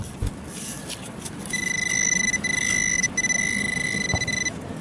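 Metal-detecting pinpointer giving a steady, high buzzing tone while probed in a freshly dug hole, signalling metal close to its tip. The tone starts about a third of the way in and breaks off briefly a few times. Before it there is the scrape and rustle of soil being dug.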